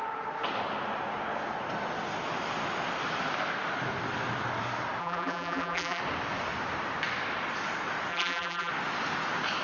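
Ice hockey play heard in an indoor rink: a steady rush of skates carving the ice and rink noise, with sharp clacks of sticks and puck now and then.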